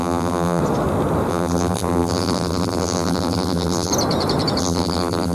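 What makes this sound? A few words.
kingfisher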